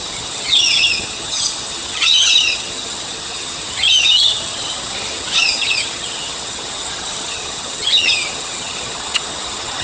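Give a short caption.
Birds calling in the trees.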